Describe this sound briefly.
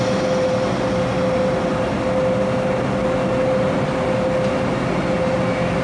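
ÖBB class 1144 and 1116 Taurus electric locomotives pulling slowly away: a steady hum of cooling blowers and traction equipment, with one held whining tone over it.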